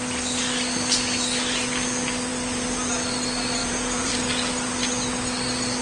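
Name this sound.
insects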